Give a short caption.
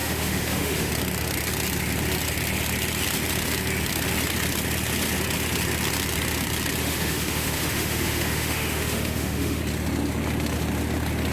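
IMT 533 tractor's three-cylinder diesel engine running steadily under load, driving a PTO mulcher that shreds dry corn stalks. The level holds even throughout.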